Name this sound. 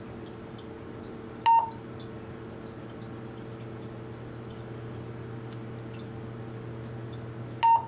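radio key beep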